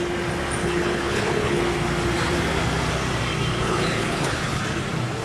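Busy street-market noise: a motor vehicle engine running close by under a steady low hum, with faint indistinct voices.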